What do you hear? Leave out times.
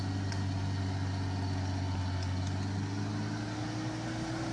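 Opel Frontera A Sport's engine under load in deep mud.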